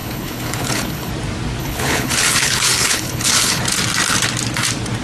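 Clear plastic protective film over a diamond painting canvas crinkling as it is handled, in a series of rustling bursts lasting about three seconds, starting about two seconds in.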